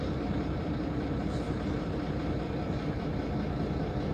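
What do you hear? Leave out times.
Van Hool AG300 bus's diesel engine idling steadily while the bus stands still, heard from inside the passenger cabin.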